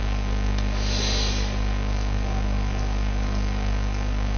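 Steady electrical mains hum picked up by the recording microphone, with a few faint clicks and a short soft hiss about a second in.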